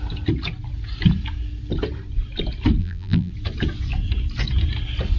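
Wind rumbling on the microphone, with small waves lapping against a fishing boat's hull and a few light knocks.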